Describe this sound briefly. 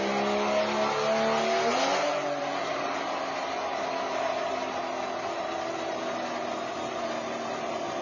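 Porsche Cayman 981's flat-six engine with an Armytrix valvetronic exhaust, running full-throttle pulls on a chassis dyno.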